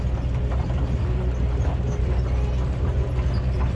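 An open-sided sightseeing shuttle running steadily, heard from on board as a steady low hum.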